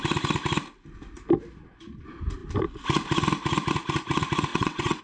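Paintball marker firing in rapid strings of shots: one burst ending about half a second in, a short lull, then another burst of about two seconds.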